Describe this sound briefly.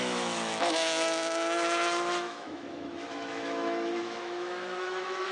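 Porsche 991.2 GT3 R race cars' 4.0-litre naturally aspirated flat-six engines, on a straight-through unmuffled exhaust, accelerating hard through the gears. The note climbs and drops sharply at each upshift, swelling as a car comes by and fading as it pulls away.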